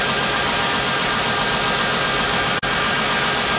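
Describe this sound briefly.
Belt grinder running, with a steel knife blade held in a bevel jig ground against the moving belt: a steady hiss of abrasive on steel over the machine's whine.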